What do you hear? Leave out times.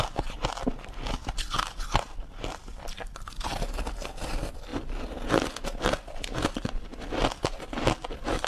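Compacted crushed ice being bitten and chewed, close to a lapel microphone: a dense, irregular run of crisp crunches.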